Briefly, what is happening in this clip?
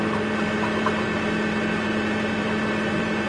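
Steady electrical hum made of several even tones.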